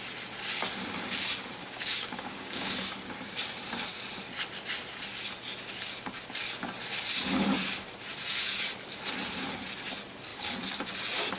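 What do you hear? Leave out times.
Paper towel rubbing over the painted base of a statue, wiping a wet paint wash on and off in many short, irregular scratchy strokes.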